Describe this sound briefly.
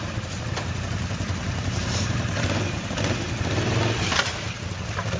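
A 4x4 ATV engine revving up and down repeatedly under load as the quad climbs and churns through deep mud.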